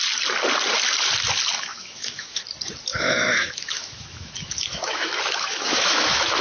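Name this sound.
water splashing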